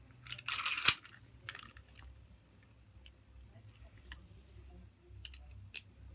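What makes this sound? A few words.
spinning top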